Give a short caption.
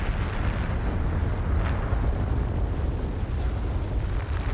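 Deep, steady rumble of a pyroclastic flow sweeping down the valley.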